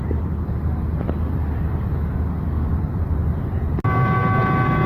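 Steady low rumble of engines and outdoor noise; about four seconds in, after a cut, a horn starts sounding one held chord of several steady tones over a louder low rumble.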